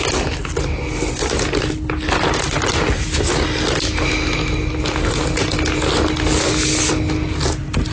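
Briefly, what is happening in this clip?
Crinkling and rustling of a clear plastic outer sleeve as a vinyl record jacket is handled and slid back into it, going on in many short scrapes.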